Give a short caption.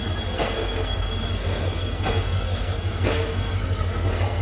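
EMD WDP4D diesel locomotive's 16-cylinder two-stroke engine running with a loud, low drone as the train pulls out.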